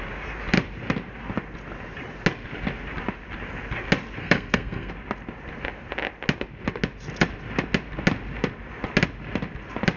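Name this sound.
fireworks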